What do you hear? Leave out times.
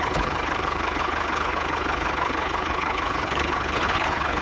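Miniature DIY tractor running steadily: a continuous engine-like drone with a low pulsing beat and a held whine.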